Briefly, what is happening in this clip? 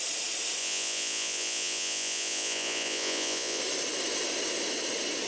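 Air rushing out of the open valve of an inflatable sleeping pad as it is deflated: a loud, steady hiss.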